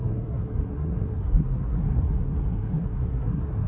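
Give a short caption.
Steady low road rumble of tyres and wind heard inside the cabin of an electric Tesla cruising at highway speed, about 50 mph, with no engine sound.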